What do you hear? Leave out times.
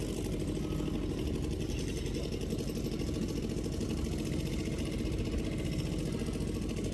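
JR 205 series electric commuter train running slowly over the tracks and points: a steady, loud mechanical rumble with a fast, even rattle.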